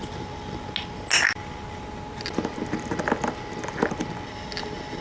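Miniature replica curry insert snapping into a tiny toy cooking pot: a click, then a sharp short clatter as it seats, followed by a string of faint light taps and clicks as a tiny ladle is set in the pot.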